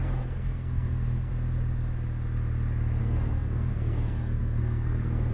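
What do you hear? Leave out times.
Kawasaki W800's air-cooled parallel-twin engine running at a steady road speed.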